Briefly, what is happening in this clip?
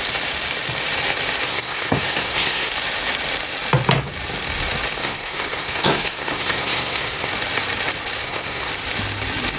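Mushrooms and cherry tomatoes sizzling steadily in oil in a large nonstick frying pan, with a few sharp knocks of a spatula against the pan.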